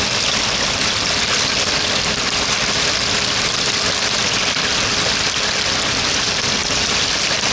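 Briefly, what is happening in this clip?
A swollen, muddy river in flood, rushing steadily past.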